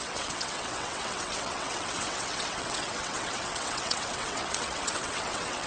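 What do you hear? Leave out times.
Steady rain falling, with scattered drop ticks.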